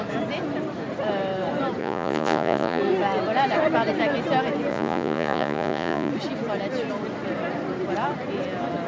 Place de l'Albertine, Bruxelles, Belgium - Balance ton bar demonstration
Demontstration to boycott bars and discos and denounce drug-related sexual abuse in them.
There have been a lot of testimonies along the evening, in this recording you can hear some journalists making interviews of participants.
Tech Note : Sony PCM-D100 internal microphones.